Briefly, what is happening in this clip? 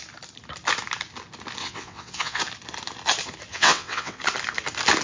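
Cellophane wrapper of a Prizm cello pack of trading cards being opened and handled by gloved hands: irregular crinkling and crackling, with several sharper crackles as the wrapper is pulled apart and the cards slid out.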